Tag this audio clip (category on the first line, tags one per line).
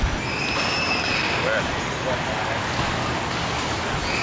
Soundscapes > Urban
recording
park
walk
field